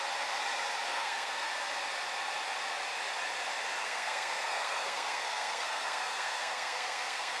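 Handheld hair dryer blowing steadily: an even rush of air with a faint high whine.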